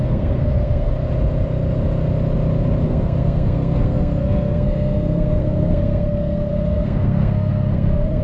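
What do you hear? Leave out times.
Honda Rebel 500's parallel-twin engine running at a steady cruise, heard from the rider's seat over road and wind noise. Its pitch rises and falls slightly with small throttle changes.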